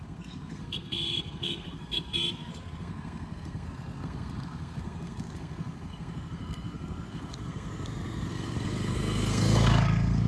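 Road traffic: a motor vehicle engine running steadily, with three short horn beeps about a second in, and another vehicle passing close, loudest near the end.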